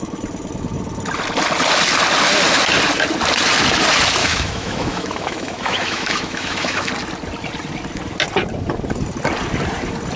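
Water splashing as a hooked flatfish thrashes at the surface beside a boat's hull. The splashing is loudest for a few seconds starting about a second in, then settles to a lighter slosh with an odd sharp knock.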